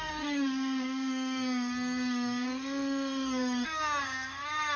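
Corded Dremel-style rotary tool whining steadily as its blade cuts through a plastic rear bumper; about four seconds in its pitch starts to wobble up and down.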